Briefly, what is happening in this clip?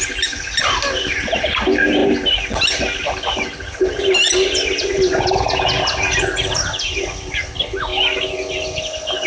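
Several wild birds chirping and calling, with many short, sharp calls and quick whistles throughout.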